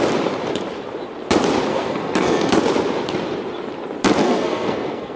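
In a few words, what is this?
fireworks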